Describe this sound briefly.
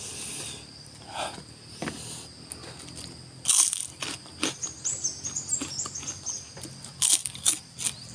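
Close-up chewing of raw red chili, greens and rice eaten by hand.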